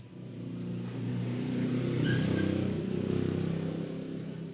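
Engine of a motor vehicle passing close by, growing louder to a peak about halfway and then fading.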